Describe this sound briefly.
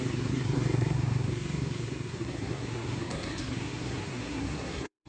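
Outdoor road-traffic noise.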